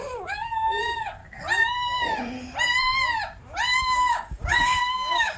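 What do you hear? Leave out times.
Newborn puppy crying.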